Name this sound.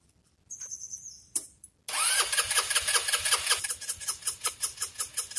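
scooter starter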